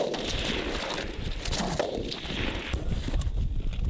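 A few single rifle shots on an outdoor firing range, each a sharp crack followed by a fading echo, spaced one to two seconds apart.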